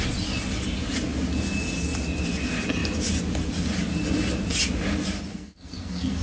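Hands rubbing together, then rubbing and patting cream into facial skin: soft, repeated swishes of skin on skin, faint over a low steady room hum. The sound drops out for a moment about five and a half seconds in.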